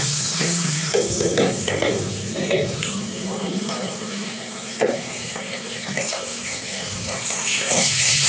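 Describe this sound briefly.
Dalda vanaspati sizzling in an aluminium pot with whole spices, while a metal spoon clinks and scrapes against the jar and the pot as more fat is scooped in and stirred.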